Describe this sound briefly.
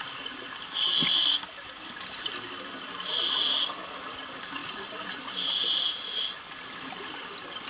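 Scuba diver breathing through a regulator underwater.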